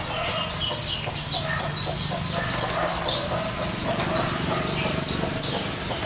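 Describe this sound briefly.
Chickens clucking, with many short high chirps, over a steady low hum.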